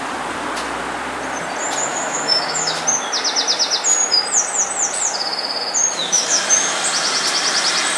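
Steady hiss of steam escaping from GWR 42xx 2-8-0 tank locomotive No. 4247 standing in steam. Over it a small songbird sings runs of rapid high trills and chirps from about one and a half seconds in until near the end.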